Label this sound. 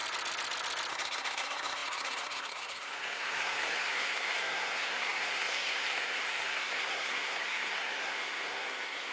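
loader engine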